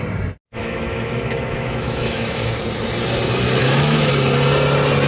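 Toyota Fortuner SUV engine revving hard as the wheels spin and slide through loose sand. The sound cuts out for a moment about half a second in, then the revs climb and peak a little past five seconds.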